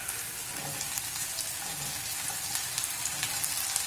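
Hot coconut oil sizzling steadily in a kadai as sliced bitter gourd is tipped in from a plate, with a faint tap about three and a half seconds in.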